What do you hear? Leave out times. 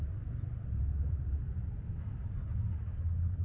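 Town street ambience: a steady low rumble of traffic.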